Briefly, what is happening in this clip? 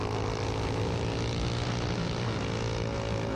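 Racing go-kart engine at full speed, heard from on board.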